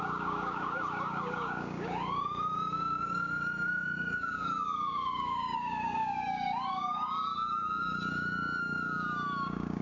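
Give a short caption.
Emergency vehicle siren.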